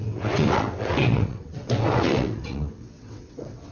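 Kitchen drawer being opened and rummaged in: a few sudden knocks and rattles, three strong ones in the first two and a half seconds and a couple of fainter ones after.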